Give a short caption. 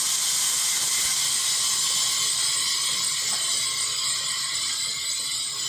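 Vertical band saw cutting a wooden plank: a steady high hiss from the blade running through the wood, with a few sharp clicks.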